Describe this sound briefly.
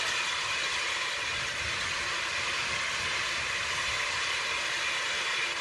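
Steady rumble and hiss of a slow-moving train, heard from on board as it runs alongside a station platform.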